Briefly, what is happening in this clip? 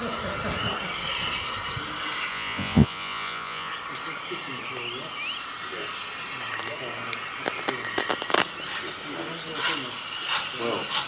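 Bulleid Battle of Britain class steam locomotive 34070 Manston drifting slowly in with a steady hiss of steam.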